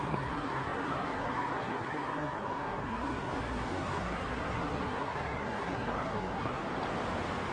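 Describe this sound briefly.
Idling fire apparatus and ambulance engines running close by: a steady rumble with a hum.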